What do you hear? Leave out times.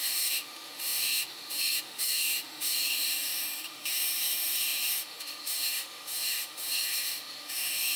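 A Powermatic wood lathe runs with a steady motor hum while a turning tool cuts a spinning black walnut bowl.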